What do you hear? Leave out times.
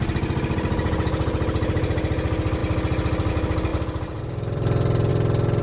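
Outrigger bangka boat's engine running steadily and loud under way.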